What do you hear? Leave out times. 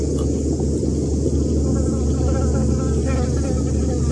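A fly buzzing close to the microphone, its wavering drone coming and going, over a steady low rumble.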